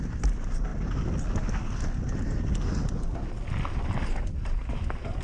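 Mountain bike riding down a rough dirt trail: a constant low rumble with frequent clicks and knocks as the bike rattles over bumps.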